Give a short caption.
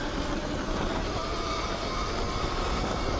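Surron electric dirt bike being ridden: the electric motor's whine rises and falls with speed over a loud, steady rush of wind and riding noise.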